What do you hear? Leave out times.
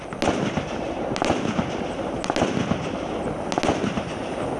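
Multi-shot consumer firework firing a long, steady run of aerial shots, heard from about 25 metres.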